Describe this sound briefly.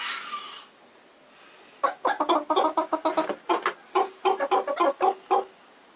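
Bantam chickens clucking in short calls.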